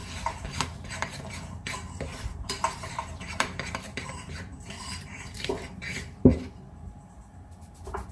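Metal spoon scraping and clinking against a large ceramic mixing bowl as desiccated coconut is folded into a thick creamed cake mixture, in quick short strokes. One louder knock comes about two-thirds of the way through, then a brief lull.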